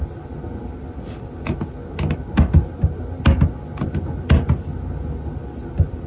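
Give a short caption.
Scattered clicks and key presses at a computer, a few at a time with pauses between, over faint room tone.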